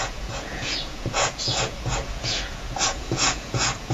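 Red felt-tip marker rubbing on paper in a string of short, quick strokes as it colours in the thick downstrokes of looped lettering. Faint.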